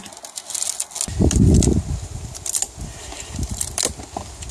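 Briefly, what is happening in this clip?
A thin wooden board being split lengthwise with a knife.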